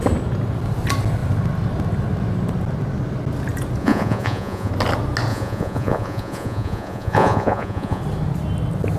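Steady low room hum with a few scattered short clicks and knocks, the loudest about seven seconds in.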